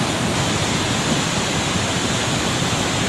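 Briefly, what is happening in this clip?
Cold lahar (volcanic mudflow) flood rushing down the riverbed: a steady, loud, unbroken rush of churning muddy water and debris.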